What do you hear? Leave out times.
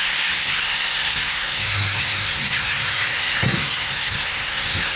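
Shrimp sizzling steadily in hot oil in a non-stick frying pan, with soft scrapes and taps now and then as a silicone spatula stirs them.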